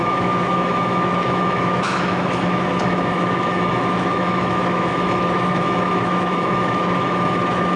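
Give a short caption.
Clausing engine lathe running under power: a steady gear whine over a low hum from the headstock and drive train.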